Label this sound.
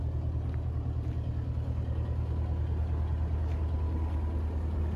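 truck engine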